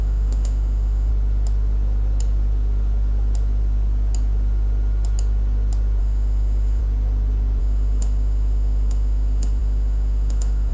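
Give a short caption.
Computer mouse clicking.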